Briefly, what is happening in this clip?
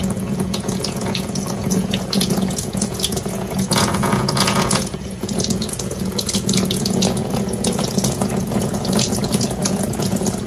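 Tap water running from a faucet into a sink and splashing over hands as they wash a small animal under the stream.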